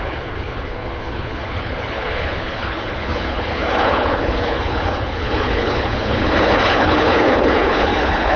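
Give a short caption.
Japan Airlines Boeing 767's twin jet engines at takeoff thrust through the takeoff roll and lift-off.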